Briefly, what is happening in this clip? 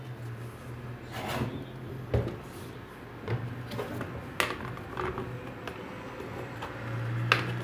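An electric kettle's plastic body being handled, giving a series of separate sharp knocks and light clatter at irregular intervals.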